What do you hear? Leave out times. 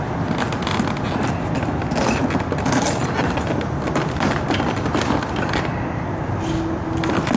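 Handling noise from a bike saddlebag being opened: scattered rustles, scrapes and light clicks.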